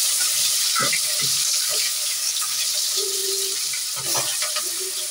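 Hot cooking oil sizzling in a pot around freshly added chopped ingredients, a steady hiss that slowly dies down as they fry. A few faint short voice sounds come through over it.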